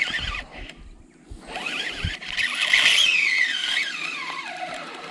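Baitcasting reel whining under load as a hooked barramundi fights, the pitch rising and falling, then a long falling whine as the fish's run slows.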